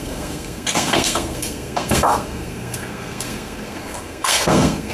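Chalk tapping on a chalkboard in a few short clicks, then one louder knock near the end.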